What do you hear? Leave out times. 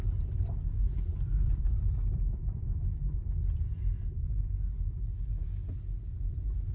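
Low rumble of a car driving slowly, heard from inside the cabin, easing off a little as the car slows down.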